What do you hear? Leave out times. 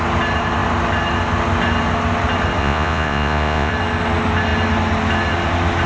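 Metro-North Brookville BL20GH diesel locomotive No. 128 running steadily as it approaches.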